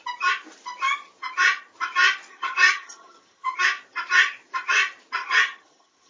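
Helmeted guineafowl giving a run of harsh, rasping calls, about two a second, with a short break about halfway through.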